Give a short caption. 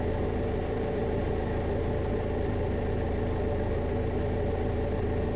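Tractor diesel engine running steadily at idle, heard from the driver's seat.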